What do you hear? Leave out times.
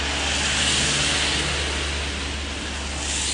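Road traffic on a town street, with cars passing.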